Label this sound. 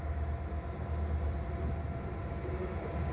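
diesel locomotive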